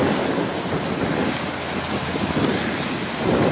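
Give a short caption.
Steady rain with wind buffeting the microphone.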